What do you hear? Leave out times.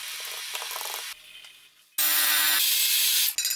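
Workshop woodworking sounds in quick succession.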